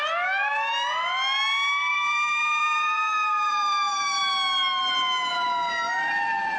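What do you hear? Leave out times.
Fire apparatus sirens from a fire engine and a ladder truck responding.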